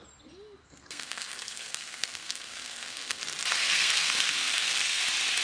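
Chicken pieces and sliced red onion sizzling in a frying pan on a portable gas barbecue, with small crackling spits. The sizzle starts about a second in and grows louder and harsher about three and a half seconds in.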